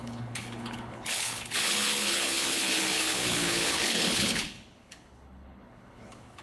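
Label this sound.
power tool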